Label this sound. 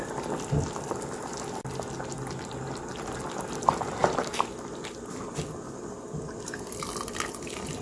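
water splashing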